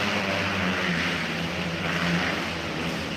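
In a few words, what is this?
motorcycle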